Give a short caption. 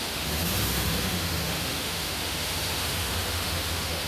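Waterfall's steady rush of falling water.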